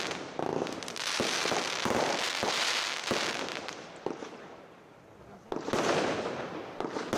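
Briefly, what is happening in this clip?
Lesli 'After Midnight' 40-shot consumer firework cake firing shot after shot: sharp launch and burst bangs with crackling, hissing star tails between them.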